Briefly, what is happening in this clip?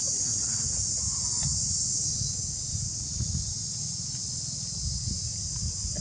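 A loud, steady chorus of insects, high-pitched and unbroken, with a low rumble underneath.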